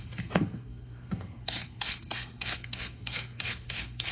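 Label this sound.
vegetable peeler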